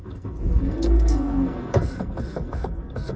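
A car engine starting: a low rumble and a pitch that rises then falls about a second in as it catches, then running steadily with light ticking.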